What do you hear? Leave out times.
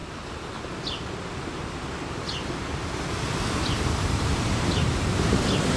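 Ambient seaside soundscape.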